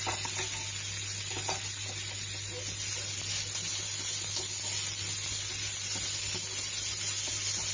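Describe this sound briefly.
Sliced onions, ginger and garlic sizzling in a little oil in a kadhai.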